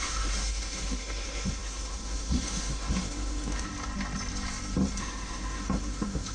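Salmon fillets frying skin-side down in smoking-hot olive oil: a steady sizzle that starts as the fish goes into the pan. Three light knocks come about two and a half, four and a half and five and a half seconds in.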